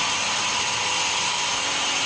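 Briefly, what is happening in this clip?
Band sawmill running steadily, its blade sawing lengthwise through a large dry teak log.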